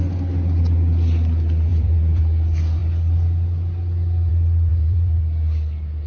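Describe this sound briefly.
A steady low rumble, with a few light clicks and rustles on top.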